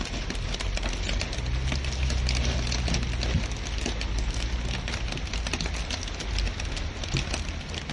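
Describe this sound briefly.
Steady rain falling on garden shrubs, grass and leaves: an even hiss dotted with many small drop ticks.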